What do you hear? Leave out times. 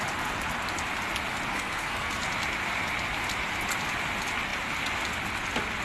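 Heavy rain pouring down onto the ground and surrounding surfaces, a steady dense hiss.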